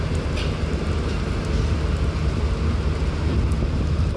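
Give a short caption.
Diesel engine of a coach bus running with a steady low hum as the bus drives slowly past, with heavy rain falling.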